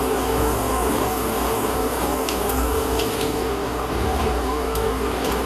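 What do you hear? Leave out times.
Yeast pancakes frying in a generous layer of hot sunflower oil.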